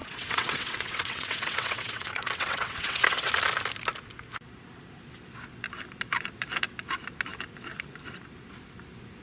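Nuts rattling and shifting together inside a plastic mesh basket as it is handled, a dense clatter lasting about three and a half seconds. Then scattered light clicks and taps.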